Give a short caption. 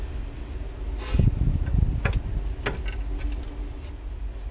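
Metal feeding tongs tapping on the hard tiled floor of a reptile enclosure.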